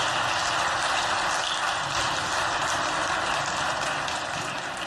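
Audience applauding in a dense, steady patter that slowly fades toward the end.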